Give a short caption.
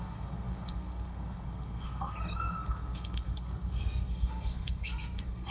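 House finches at a seed feeder.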